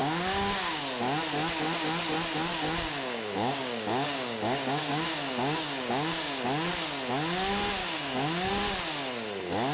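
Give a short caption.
Topsun T3612 36cc two-stroke mini top-handle chainsaw being pull-started: a few cord pulls.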